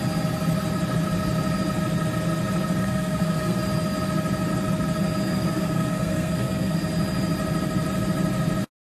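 Helicopter engine and rotor noise heard inside the cabin in flight: a steady drone with constant whining tones. It cuts out for a moment near the end, then resumes.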